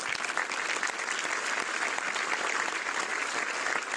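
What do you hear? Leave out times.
Large audience applauding.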